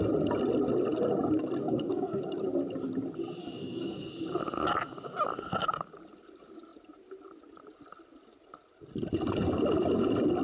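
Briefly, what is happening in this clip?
Scuba diver breathing through a regulator, heard underwater: three long bouts of bubbling exhaled air, with short hissing inhalations between them.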